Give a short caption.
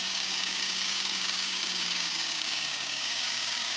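Centrifugal juicer motor running at a steady high whine with a dense grinding noise as grapes are shredded, louder in patches when fruit is pushed through.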